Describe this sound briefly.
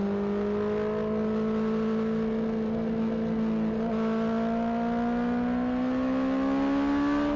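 Honda CBR600RR's inline-four engine, fitted with a Toce aftermarket exhaust, running under throttle while riding. Its pitch climbs and eases slowly.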